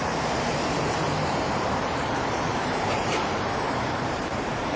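Loud, steady roar of city street traffic, an even rushing noise with no distinct engines or horns standing out.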